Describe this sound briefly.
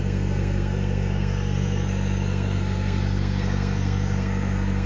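A tugboat's diesel engine running steadily while underway: an even, low drone that holds unchanged throughout.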